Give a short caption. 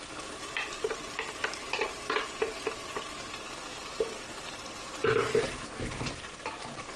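Chicken curry sizzling in a non-stick pan while a wooden spatula stirs and scrapes it.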